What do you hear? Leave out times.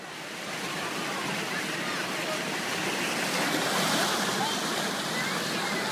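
Steady, loud rush of running and splashing water at a water park's slide and splash pool.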